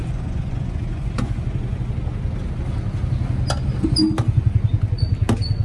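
A metal ladle clinks a few times against a large aluminium cooking pot and bowl, each clink ringing briefly, as broth is ladled out. Under it runs a steady low engine-like rumble that turns into a fast, even pulsing about three and a half seconds in.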